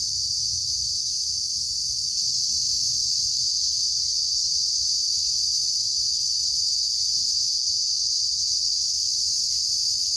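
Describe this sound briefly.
Steady, high-pitched insect chorus droning without a break.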